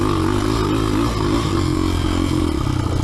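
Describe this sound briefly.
Honda XR200 dirt bike's single-cylinder four-stroke engine running hard on a trail, its pitch rising and falling as the throttle is worked.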